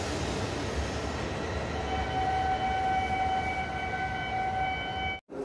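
Shinkansen running at speed, heard from inside the passenger cabin as a steady rushing rumble. About one and a half seconds in, a steady high tone with overtones joins it and holds for about three seconds. The sound then cuts out abruptly for a moment, and the rumble resumes a little quieter.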